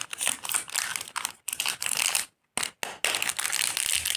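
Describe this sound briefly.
A KitKat bar's plastic wrapper crinkling and crackling in the hands and being torn open, in long runs of dense crackle broken by short pauses. It starts after a few faint clicks.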